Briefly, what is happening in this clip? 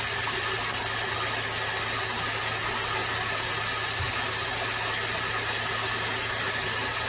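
Steady hiss with a constant low hum and a faint high whine, unchanging throughout, with no clear splashing.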